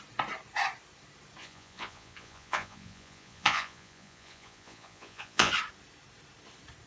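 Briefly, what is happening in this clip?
A utensil scraping and knocking against a frying pan at irregular intervals, about a dozen strikes, as minced meat is stirred and broken up in the pan so it cooks loose rather than in lumps.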